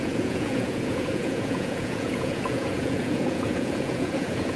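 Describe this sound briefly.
Shallow mountain stream running over rocks: a steady sound of flowing water.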